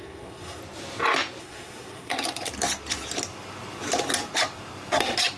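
Metal canning lid set on a glass mason jar, then a metal screw band turned down onto the jar's threads: one short clink about a second in, followed by several bursts of short scraping and clicking as the band is twisted tight.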